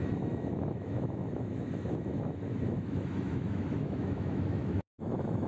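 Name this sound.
construction machinery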